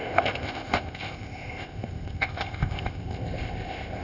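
Wind buffeting the microphone over the wash of small surf, with a few sharp clicks and ticks, the loudest about half a second in and about two and a half seconds in.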